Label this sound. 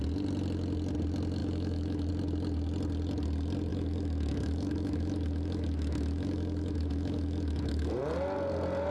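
motorcycle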